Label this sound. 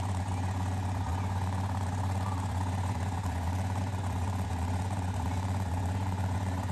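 monster truck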